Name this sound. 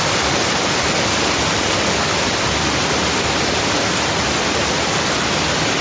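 waterfall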